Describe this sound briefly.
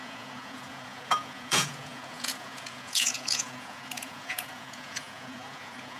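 Eggshells clicking, tapping and crackling against glass bowls as eggs are cracked and the yolks separated by hand: a handful of sharp taps and cracks.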